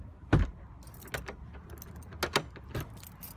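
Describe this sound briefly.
A bunch of keys jangling and clicking as a front door is unlocked and opened.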